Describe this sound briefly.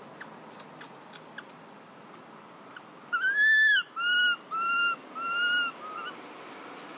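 An animal calling.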